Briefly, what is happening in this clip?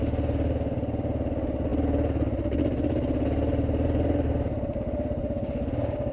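Dual-sport motorcycle engine running at low trail speed over rough, rocky ground, with the bike clattering as it jolts over rocks.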